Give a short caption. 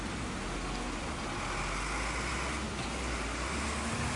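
Road traffic noise: vehicle engines running close by over a continuous rumble of passing traffic.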